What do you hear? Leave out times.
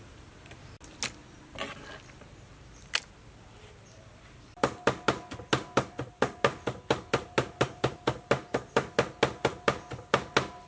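Cleaver chopping on a wooden cutting board: a few separate knocks.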